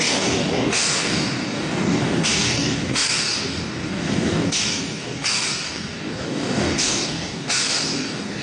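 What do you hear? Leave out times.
Plastic bag making machine running.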